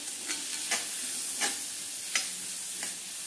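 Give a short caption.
A metal spatula scrapes and clacks against a wok, stirring egg and vegetables that are frying in sauce, over a steady sizzle.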